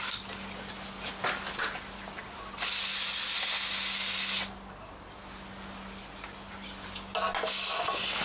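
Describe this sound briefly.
Hand work on a seized stationary diesel engine: two short steady hisses.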